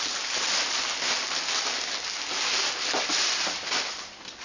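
Plastic packaging crinkling and rustling as clothing is handled and packed, with a few sharp crackles.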